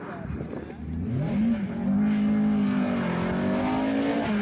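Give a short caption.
Historic rally car engines revving hard at a stage start line.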